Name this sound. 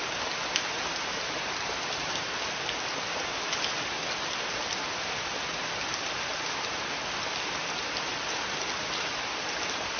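rain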